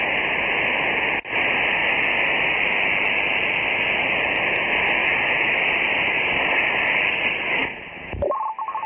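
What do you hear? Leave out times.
Kenwood TS-590 HF transceiver receiving in lower sideband while it is tuned across the 40 m band: a loud, steady rush of band noise.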